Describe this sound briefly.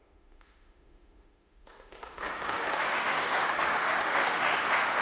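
The last chord of a tuba and piano piece fades away into a brief silence.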